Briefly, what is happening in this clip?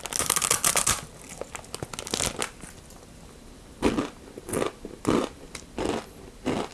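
A block of dry, uncooked instant noodles being bitten into and chewed.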